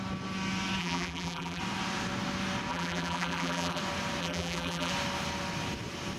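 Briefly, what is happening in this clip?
John Deere 7450 self-propelled forage harvester chopping maize, with a John Deere 7930 tractor and trailer running alongside: a steady engine drone with a constant low hum.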